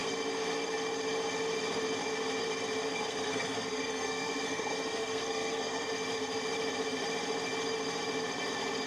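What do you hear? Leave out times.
Milling machine running steadily.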